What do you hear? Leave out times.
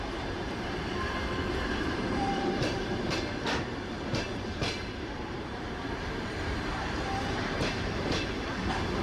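Long-distance passenger coaches rolling past as the train pulls out, a steady rumble with repeated clicks of the wheels passing over rail joints.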